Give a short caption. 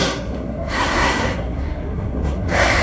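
A woman breathing hard from exertion.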